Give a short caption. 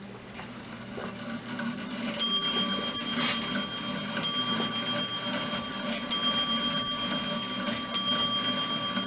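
Antique French automaton mantel clock striking the hour on its bell.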